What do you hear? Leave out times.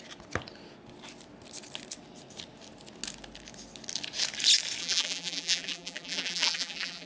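Trading card pack wrapper being torn open and crinkled.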